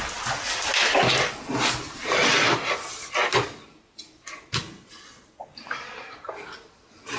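HP Notebook 15-ab168ca laptop, bottom cover off, being lifted and turned over on a table: a series of plastic scrapes and knocks, with a sharp click about four and a half seconds in and another scrape near the end.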